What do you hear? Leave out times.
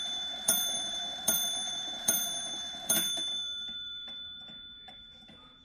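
Antique F. Kroeber arch-top shelf clock.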